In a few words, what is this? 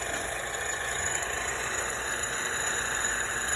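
motor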